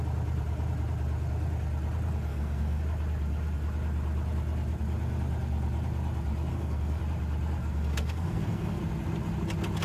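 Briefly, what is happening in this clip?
Twin-turbo 515-cubic-inch big-block Chevy V8 in a 1963 Pontiac running loud and steady at low revs, heard from inside the cabin. Its note shifts briefly a few times, and several sharp clicks sound over it.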